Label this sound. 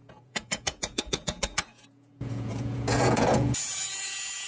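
rotary tool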